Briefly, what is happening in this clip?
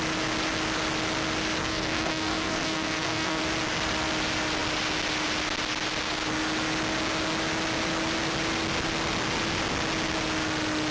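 Electric motor and propeller of an Electrifly SU-31 RC plane running steadily in flight, heard from a camera mounted just behind the prop: a constant pitched drone over heavy wind rush.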